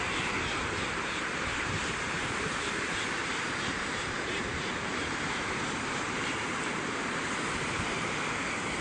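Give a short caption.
Ocean surf washing steadily onto a sandy beach, with light wind buffeting the microphone.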